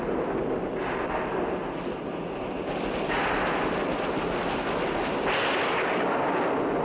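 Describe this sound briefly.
Loud, continuous industrial roar of factory machinery, a dense rushing noise with no clear tone.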